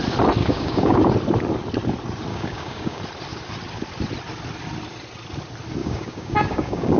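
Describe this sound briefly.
Street traffic on a busy town street: car engines running and passing.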